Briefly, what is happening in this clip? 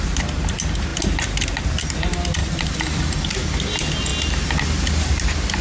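Scattered small metallic clicks and taps from a hand driver working the screws out of a car's plastic pedal assembly, over a steady low hum.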